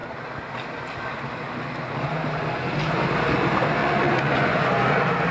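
Off-road vehicle engine running under a steady rushing noise, growing louder from about halfway through.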